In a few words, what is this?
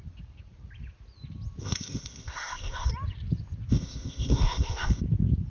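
golf shot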